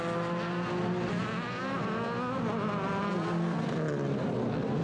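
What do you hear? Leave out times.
Rally car engines, a Citroën C3 and a Ford Fiesta among them, running hard through the gears: the pitch climbs steeply and drops back at each upshift, again and again as one car after another accelerates past.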